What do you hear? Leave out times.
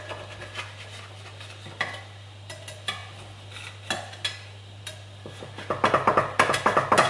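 A kitchen knife's metal blade run around the inside edges of a glass baking dish to loosen a baked sponge cake: scattered taps and scrapes against the glass.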